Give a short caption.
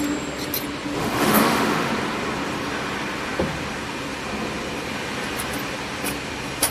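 Steady workshop machinery noise, with a few light sharp clicks and knocks as bobbins are handled and fitted onto the carriers of a braiding machine.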